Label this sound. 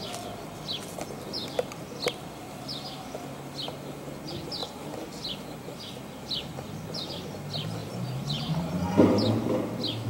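animal chirp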